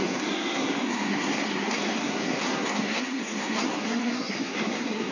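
Steady rumbling and rattling of a turning kiddie carousel platform of ride-on toy jeeps.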